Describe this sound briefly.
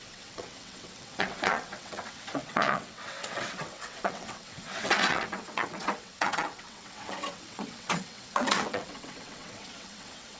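A cleaver chopping a boiled whole chicken on a wooden chopping block.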